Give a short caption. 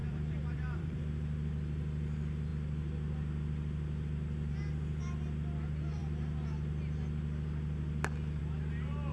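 A steady low mechanical hum, like an engine or generator running.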